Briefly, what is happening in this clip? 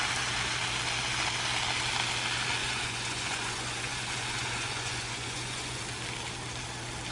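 Pop-up rotor sprinkler spraying water across a lawn.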